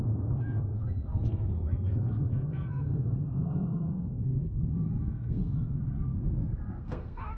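Distant players and spectators shouting and calling across an outdoor lacrosse field over a steady low rumble, with one sharp crack about six and a half seconds in.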